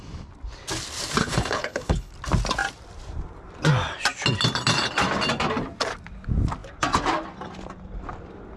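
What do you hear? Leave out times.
Rubbish being rummaged through in a wheelie bin: plastic bags rustling, and aluminium cans and glass bottles knocking and clinking in many short, irregular clatters.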